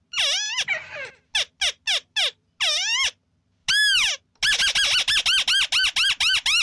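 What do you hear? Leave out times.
White-browed crake calls used as a lure.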